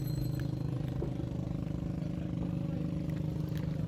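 An engine running steadily with an even, low hum. Faint crunching clicks from a dog chewing a raw tilapia can be heard on top.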